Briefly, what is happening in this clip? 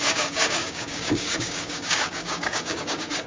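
Hand sanding of a varnished southern yellow pine box with a sanding sponge block: quick back-and-forth scrubbing strokes in four bouts.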